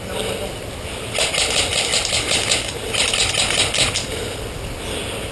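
Airsoft gun firing two quick strings of shots, about five a second: about eight snaps, a brief pause, then about five more.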